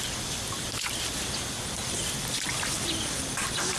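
A few light clicks and taps from a woven bamboo fish trap being handled and opened by hand, over a steady low background noise.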